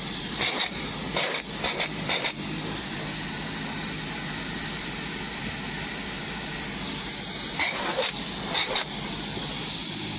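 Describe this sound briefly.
Spray foam insulation gun spraying, a steady hiss.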